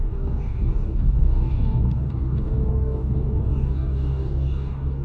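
A car driving on a paved road, heard from inside the cabin: a steady low rumble of engine and tyres.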